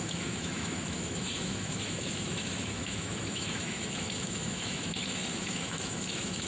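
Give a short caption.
Water running steadily from an outdoor tap and splashing on the ground below, with hands splashing water onto the face during ablution.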